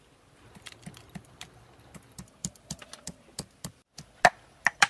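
Irregular small taps and crisp cracks, a few a second, with a quick run of louder cracking near the end: a stone pestle crushing ginger and garlic on a flat grinding stone while crab shells are pulled off by hand.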